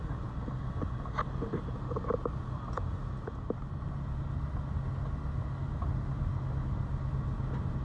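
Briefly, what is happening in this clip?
Road noise heard from inside a moving passenger van: a steady low rumble of engine and tyres, with a few brief clicks and knocks.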